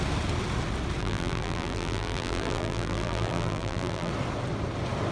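Heavy rain falling steadily on a car's roof and windows, heard from inside the cabin over a low, steady rumble.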